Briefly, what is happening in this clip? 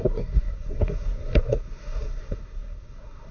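A string of sharp clicks and knocks from handling painting things: a fine paintbrush being dipped and tapped in a paint pot while the painter works.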